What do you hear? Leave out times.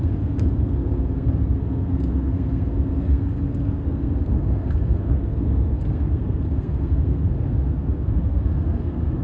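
Steady low rumble of a car's engine and tyres on the road, heard from inside the cabin while driving.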